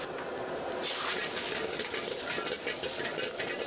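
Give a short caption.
Wok cooking on a commercial gas burner: the burner's steady low roar, a ladle stirring and scraping in the wok, and food frying in it. The sound changes abruptly several times as different stretches follow one another.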